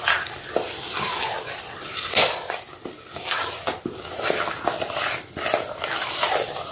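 Spoon stirring thick cornbread batter in a plastic mixing bowl, faint and irregular, with one sharp click about two seconds in.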